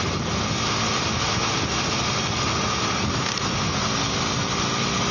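Modenas NS200 motorcycle's single-cylinder engine running steadily while riding, mixed with wind buffeting the microphone.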